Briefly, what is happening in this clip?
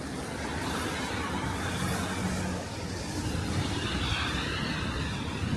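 City road traffic.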